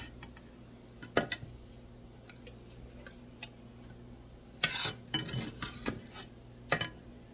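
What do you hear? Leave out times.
Metal spoon clinking and scraping against a glass jar and a stainless steel pot while jelly is spooned into the jar. Scattered sharp clinks.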